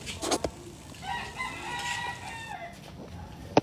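A rooster crowing once: one drawn-out call that dips in pitch at the end. A few sharp clicks come before and after it, the loudest just before the end.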